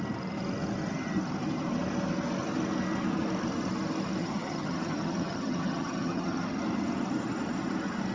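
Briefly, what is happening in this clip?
Pet food extrusion line machinery running: a loud, steady mechanical hum and hiss with a low drone.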